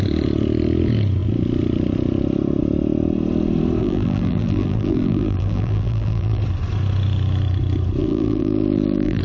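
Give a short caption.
Small single-cylinder dirt motorcycle running over a rutted dirt track, heard from the riding bike.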